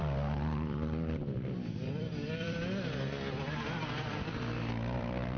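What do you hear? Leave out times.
Dirt bike engines revving as the bikes race past on a dirt track: a steady low engine drone under higher engine notes that rise and fall with the throttle.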